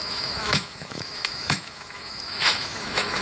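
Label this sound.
stick tapping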